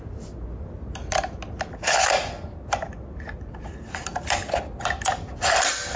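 Handling noise of a 6.5 Grendel AR-15 pistol and its curved magazine: a string of sharp clicks and light knocks, with two louder scraping rattles about two seconds in and near the end.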